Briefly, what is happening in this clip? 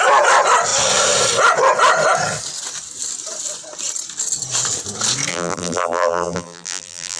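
Dogs barking, yelping and whining in a loud, excited run.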